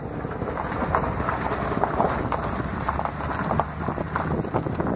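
A truck running at low speed, with wind buffeting the microphone and many small crackles over a low steady hum.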